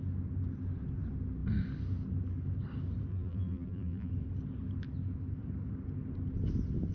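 Wind rumbling steadily on the microphone over open water, with two brief hisses about one and a half and two and a half seconds in.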